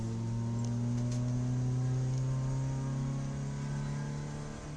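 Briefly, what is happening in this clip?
Citroën Saxo track car's engine, heard from inside the stripped cabin, pulling hard through the gears.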